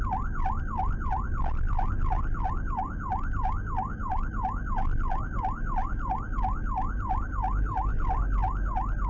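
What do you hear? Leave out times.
Ambulance siren on a Suzuki APV, heard from inside the cabin: a fast warble rising and falling rapidly and evenly without a break, over the van's engine and road noise.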